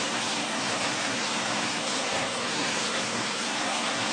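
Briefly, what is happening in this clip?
Speedboat engine running steadily at towing speed, with the rush of the churning wake behind the boat.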